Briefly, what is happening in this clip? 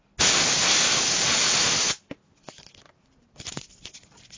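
Small bristle brush scrubbing the grime from a phone's bottom speaker grille, a close, scratchy rasping in bursts.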